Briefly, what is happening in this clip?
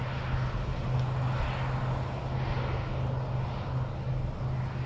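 New Holland CX8070 combine harvester running under load while harvesting wheat, with a tractor running alongside. It gives a steady low engine drone.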